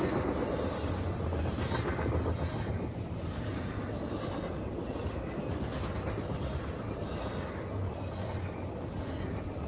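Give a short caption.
Intermodal freight train's container cars rolling steadily past on the rails: a continuous heavy rumble and hiss of steel wheels, with wheels clacking now and then.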